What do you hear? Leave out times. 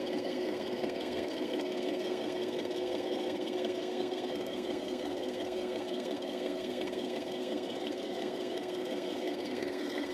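Remote-control Tiger 131 tank model's simulated engine sound playing from its onboard speaker, a steady, rapid rhythmic idle that runs on without change.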